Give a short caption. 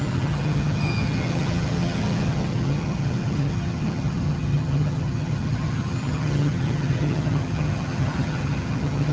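Road traffic noise: cars, motorbikes and trucks in slow, congested traffic, a steady low rumble.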